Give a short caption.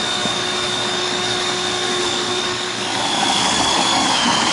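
Makita cordless drill spinning a step bit through a thin panel: a steady high whine over the grinding of the cut.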